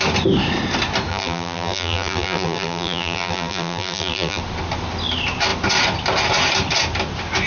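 Small metal screws and nuts clicking and ticking against a metal exhaust-outlet flange as they are fitted by hand. A bird chirps faintly in the background, a short falling note every couple of seconds.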